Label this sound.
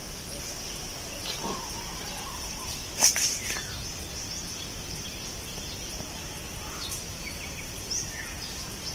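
rooster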